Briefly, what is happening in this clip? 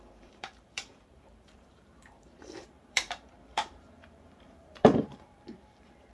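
Spoon clicking against a cereal bowl while crunchy cereal (Lucky Charms) is eaten: a scattered series of sharp clicks, a few at a time.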